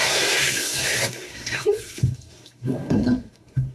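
Water spraying from a pull-down kitchen faucet's spray head into a stainless steel sink: a steady hiss, the head switched to spray mode with its button, that fades out a little over a second in. A few short knocks and clunks follow as the faucet is shut off and the head handled.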